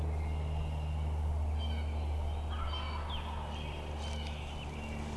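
A wild turkey gobbling once, briefly, about two and a half seconds in, over a loud steady low hum, with higher chirps scattered through.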